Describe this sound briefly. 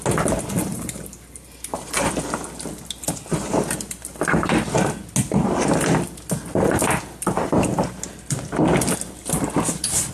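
Wooden spoon stirring a thick mixture of blended peanut and meat in a pot, with irregular scrapes and knocks against the pot.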